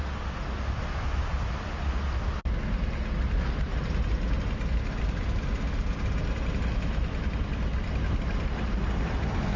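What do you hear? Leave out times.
Steady road-traffic rumble and hiss.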